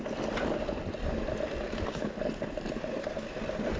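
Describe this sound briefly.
Mountain bike running down a rough trail.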